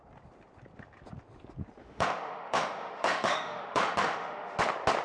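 A quick string of pistol shots, about nine, starting a little over one and a half seconds in, with steel targets ringing briefly after hits.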